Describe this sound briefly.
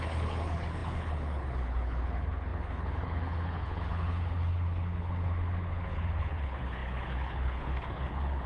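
Wind rushing over a bike-mounted camera's microphone during a fast ride.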